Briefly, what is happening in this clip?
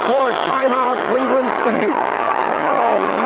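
Basketball arena crowd, many voices shouting at once in a steady din, heard through an old radio broadcast recording with a thin, muffled sound.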